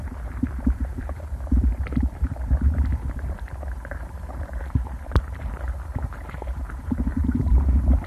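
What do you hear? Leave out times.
Muffled, uneven low rumble of water moving around an underwater camera's microphone in a pond.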